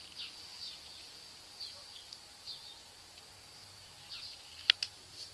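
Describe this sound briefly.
Newborn kittens squeaking.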